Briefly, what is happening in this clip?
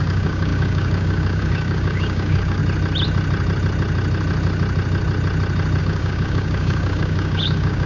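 Safari vehicle's engine idling steadily.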